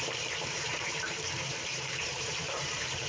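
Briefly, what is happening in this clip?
Meat and freshly added sliced onions sizzling and crackling in hot oil in a kazan, the onion-frying stage of plov.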